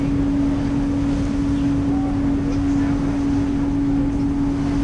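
Passenger ferry's engines running steadily: an even low rumble with one constant hum tone.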